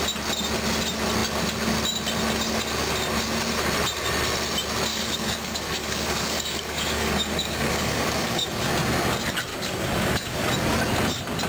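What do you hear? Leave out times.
Caterpillar 320D2 hydraulic excavator working: its diesel engine runs with a steady low hum under the hydraulic load while the bucket digs and scrapes crushed stone, with stones clattering and the bucket knocking.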